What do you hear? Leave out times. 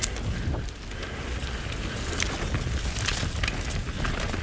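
Wind buffeting the mountain-bike rider's camera microphone during a fast trail descent, with frequent rattles and knocks from the bike over rough ground.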